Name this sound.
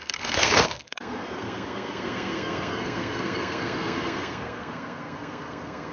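car tailgate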